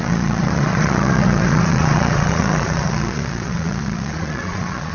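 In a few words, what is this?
vehicle engine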